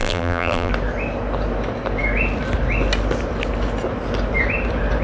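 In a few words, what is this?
bird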